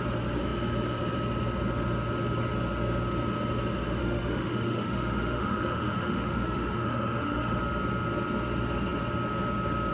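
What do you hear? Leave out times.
Commercial desiccant dehumidifier running, its reactivation burner firing and its air motors going: a steady machine noise with a constant high tone over a low hum.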